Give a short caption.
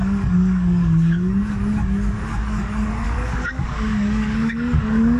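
Car engine held at high revs while drifting.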